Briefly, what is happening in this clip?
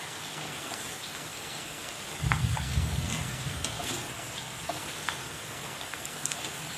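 Semolina vadas deep-frying in hot oil in a kadai, a steady sizzle with small crackles. A wire skimmer clinks and knocks against the pan now and then.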